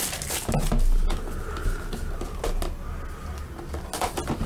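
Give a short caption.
Plastic shrink-wrap being slit and torn off sealed boxes of baseball cards, crinkling, with scattered clicks and knocks as the cardboard box is opened and the card packs are handled.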